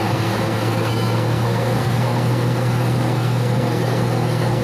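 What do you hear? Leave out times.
Motor-driven forage chopper (chaff cutter) running steadily at speed while green stalks are fed into it and chopped. The result is a loud, constant machine drone with a strong low hum.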